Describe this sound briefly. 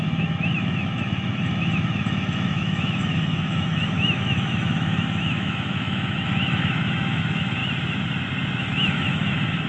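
Steady drone of heavy construction machinery running.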